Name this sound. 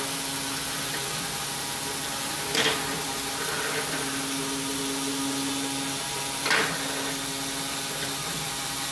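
LEGO motor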